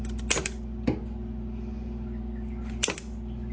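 Kitchen shears snipping through a quail's leg joints: sharp crunching clicks about half a second in, another soon after, one more later, and a louder cluster near the end, over a steady low hum.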